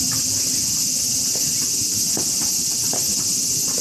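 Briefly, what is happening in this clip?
A dense chorus of insects in the trees, a steady high-pitched drone that runs without a break, with faint footsteps on the stone path underneath.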